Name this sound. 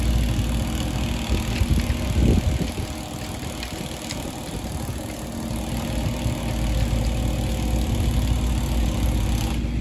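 chainsaw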